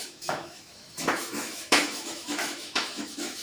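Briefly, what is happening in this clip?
Chalk writing on a chalkboard: a string of irregular, faint taps and short scrapes as letters are written.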